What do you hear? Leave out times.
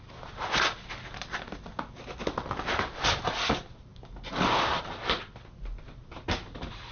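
Packaging crinkling and tearing as a chair armrest part is unwrapped and handled, with scattered clicks and knocks.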